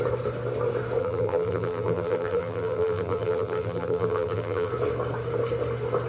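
Bathroom sink tap running steadily, with water splashing as a face is rinsed with a washcloth.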